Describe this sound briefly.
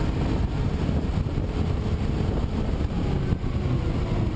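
Audi B5 S4's twin-turbo V6 heard from inside the cabin under hard driving, its pitch climbing again and again as it accelerates and falling away at each lift or gear change.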